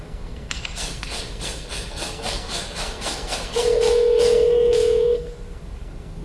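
A phone number being keyed in on a smartphone: about a dozen keypad tap sounds, roughly three a second. A steady single-pitch phone tone comes in near the end of the tapping and lasts about a second and a half before cutting off.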